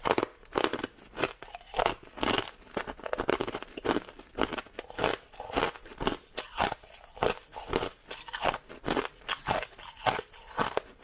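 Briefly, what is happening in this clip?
Clear hard ice being bitten and chewed close to a lapel microphone.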